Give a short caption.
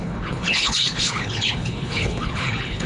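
Cockatiels squawking and chirping in short, scattered calls.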